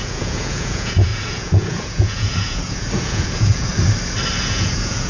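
Fire hose nozzle spraying water into a burning room: a steady, loud hiss, with a few dull knocks.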